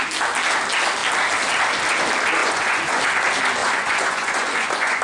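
Crowd applauding: loud, dense, steady clapping that starts abruptly and dies down at the very end.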